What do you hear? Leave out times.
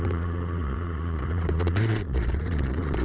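Vehicle engine running at a steady cruise with road and wind noise, heard from a camera mounted on the moving vehicle.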